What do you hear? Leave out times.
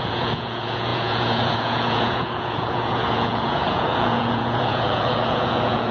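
CPTM Série 7500 electric commuter train running slowly past the platform: a steady rolling rumble with a low electric hum that fades in and out several times.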